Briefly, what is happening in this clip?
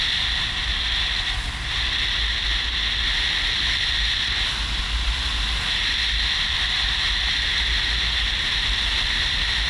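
Wind and road noise of a touring motorcycle cruising steadily, picked up by the rider's microphone in the airflow: a constant rush with a low rumble underneath.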